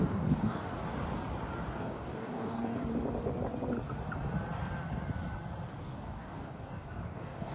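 A car's engine running through an autocross course, with wind noise on the microphone. A steady engine tone stands out for about a second and a half near the middle.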